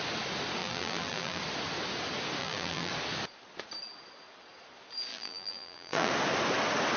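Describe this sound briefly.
Steady rush of white water from a mountain torrent running through a rocky gorge.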